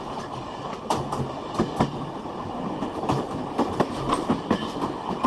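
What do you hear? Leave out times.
Passenger coach bogie wheels running on jointed rail track at about 100 km/h: a steady rumble of steel wheels on rails, broken by frequent sharp clicks, often in quick groups, as the wheelsets cross the rail joints.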